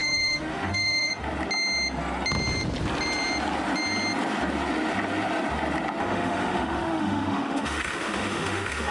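Reversing beeper sounding a steady beep a bit under twice a second, stopping about four seconds in, over a low truck-engine rumble.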